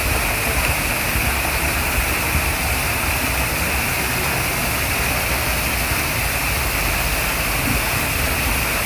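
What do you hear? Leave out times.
Steady rush of falling water, such as a garden waterfall or fountain, with a low rumble underneath.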